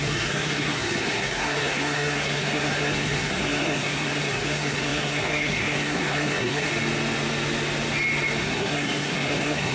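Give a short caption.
Doosan VC 630/5AX five-axis CNC vertical machining center running and milling.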